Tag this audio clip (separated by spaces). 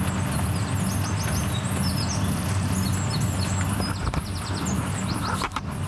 engine machinery compressor Operation pump Hum machine generator industrial water motor mechanical